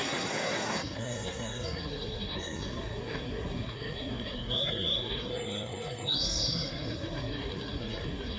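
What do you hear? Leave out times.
Steady rush of a flowing river, with small birds chirping now and then.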